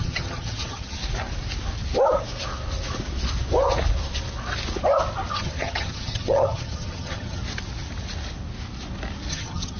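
A dog barking four times, short single barks about a second and a half apart.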